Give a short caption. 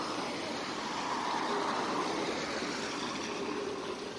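Street traffic on wet asphalt.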